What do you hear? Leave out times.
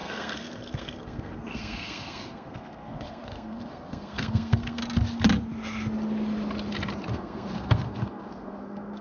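Bow-mounted electric trolling motor humming steadily, cutting out and back in several times.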